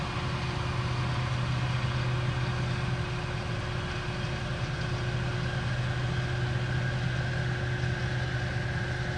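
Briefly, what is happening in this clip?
An engine running steadily: a constant low hum with a few faint, steady higher tones and no change in speed or load.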